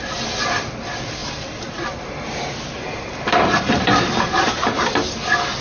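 Silicone whisk stirring a butter-and-flour roux in a nonstick skillet: soft scraping over a faint sizzle. About three seconds in there is one sharp knock, followed by a few lighter taps.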